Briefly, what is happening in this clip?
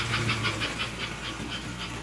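American Flyer 301 4-4-2 Atlantic toy steam locomotive running on its track, its choo-choo sound unit giving a rapid, even chuffing over the whir of the motor and wheels.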